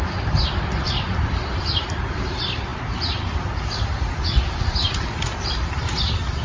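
A small bird calling over and over, a run of short notes each sliding down in pitch, under a steady low rumble.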